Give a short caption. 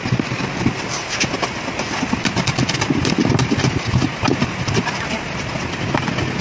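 Hands and a small tool working on a classical guitar's top around the bridge: irregular light clicks, taps and rubbing.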